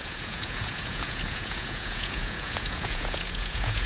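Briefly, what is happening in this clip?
Cured pork neck slices and pineapple rounds sizzling in hot oil in a cast-iron pan over a campfire.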